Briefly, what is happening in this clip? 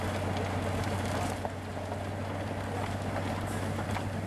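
Railway rotary snowplow running steadily as it cuts through deep drifted snow and blows it aside: a constant low engine drone under a broad rushing noise.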